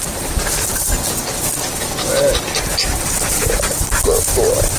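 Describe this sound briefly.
Norwegian Elkhound dogs panting close by.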